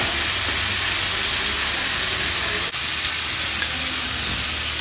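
Vegetables and masala sizzling in oil in a kadai on a gas stove as boiled noodles are tipped in: a steady, even hiss, with one brief click about three seconds in.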